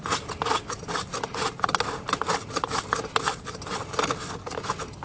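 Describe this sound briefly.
Hands working at an outdoor light fixture close to the microphone: irregular scraping, rubbing and small clicks of fingers and parts against the fixture's housing, with no steady rhythm.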